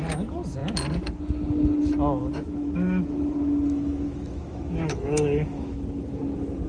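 Light metallic clicks and taps of steel suspension parts being handled and fitted by hand, a rear suspension link's bracket going onto the knuckle, over a steady low hum with muffled voices in the background.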